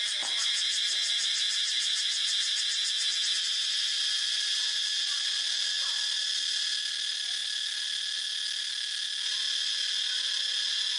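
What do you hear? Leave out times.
Cicada singing close by.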